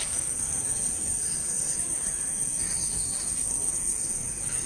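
Insects chirring in a steady, continuous high-pitched drone, with faint outdoor background noise.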